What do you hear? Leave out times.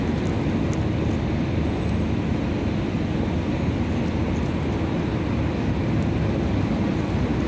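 Steady low rumble of outdoor background noise, unchanging throughout.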